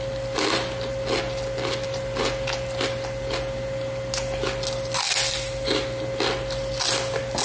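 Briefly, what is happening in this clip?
Close-up sounds of a man eating with his hands: chewing and crunching of mouthfuls of rice.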